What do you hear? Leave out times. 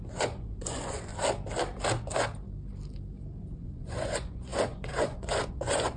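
Metal palette knife scraping and spreading thick texture paste across a canvas in short, repeated strokes, coming in bursts with brief pauses between them.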